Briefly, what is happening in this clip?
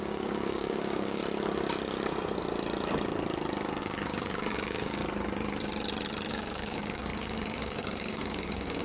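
A few sharp knocks.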